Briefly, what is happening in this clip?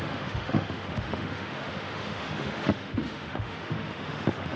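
Steady hiss of an old optical film soundtrack, broken by scattered irregular knocks and thuds.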